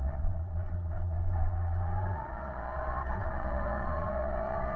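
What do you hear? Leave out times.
Renault Clio 5 rally car's engine heard from inside the cabin at full stage pace, with road and tyre noise underneath.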